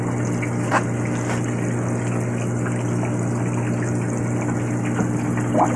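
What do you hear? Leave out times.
Aquarium filter pump running steadily with a low hum, its return water trickling and splashing into the tank.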